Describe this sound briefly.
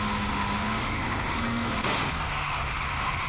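Onboard sound of a GWS Tiger Moth 400 electric RC model biplane in flight: the motor and propeller hum over heavy wind rush on the microphone, the pitch stepping up and down as the throttle changes.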